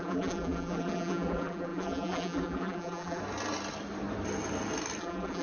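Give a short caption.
Drill press running, its bit cutting through steel plate into the wooden board beneath: a steady rasping grind over the motor's hum.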